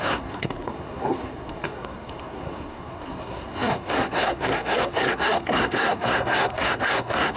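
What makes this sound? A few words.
bow saw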